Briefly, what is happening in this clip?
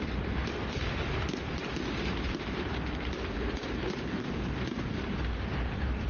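Fireworks going off without pause: dense low booms overlapped by many sharp cracks and pops.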